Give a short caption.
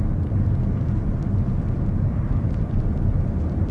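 Jet airliner cabin noise in flight: a steady low drone of engines and airflow heard from inside the cabin.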